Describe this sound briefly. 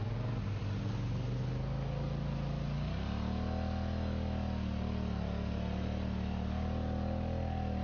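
Off-road vehicle engine running under steady throttle at speed, its note dipping and rising again several times as the throttle eases and reopens.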